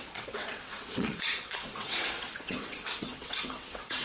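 Mouth sounds of eating fufu and soup by hand: a run of wet smacking and chewing clicks, with a brief low hum about half a second in.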